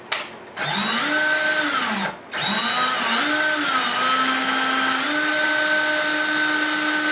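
Cordless DeWalt drill running with a popsicle stick in the chuck, winding old fishing line off a spincast reel. After a brief blip, the motor whine rises and falls in speed, stops for a moment about two seconds in, runs up again unevenly, then holds a steady speed from about four and a half seconds in.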